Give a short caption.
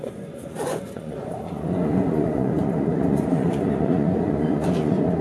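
Running noise inside an E231-series commuter train: a low rumble with a few sharp clacks from the wheels over the track.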